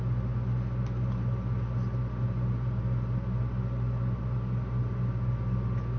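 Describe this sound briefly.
Steady low machine hum, like a fan or appliance running, with a faint paper rustle or two as a flyer is handled.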